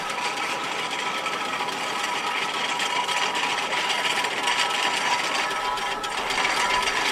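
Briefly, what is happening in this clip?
Steam traction engines on the move.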